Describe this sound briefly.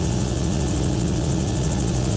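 Gyrocopter's engine and propeller droning steadily in cruising flight, heard from inside the cockpit, with an even hiss above the drone and no change in pitch.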